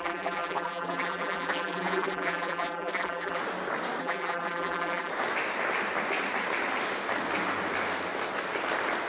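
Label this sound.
audience applause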